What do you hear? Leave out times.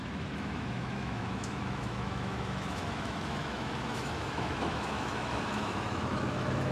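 Slow street traffic.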